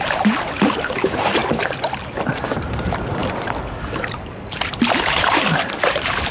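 Hooked brown trout splashing at the surface of a shallow stream as it is played in, with a louder spell of splashing about four and a half seconds in as it goes into the landing net. Running stream water underneath.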